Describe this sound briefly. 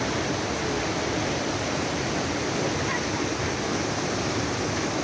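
Rain-swollen creek in flood, muddy whitewater rushing over boulders: a steady, loud rushing.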